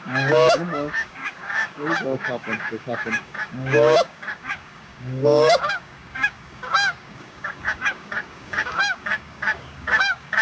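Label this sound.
goose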